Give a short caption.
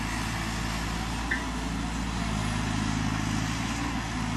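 Caterpillar 320D hydraulic excavator's diesel engine running under working load.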